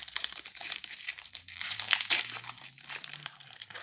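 Foil Pokémon booster-pack wrapper crinkling and tearing in the hands as it is opened and the cards are pulled out: a busy run of irregular crackles.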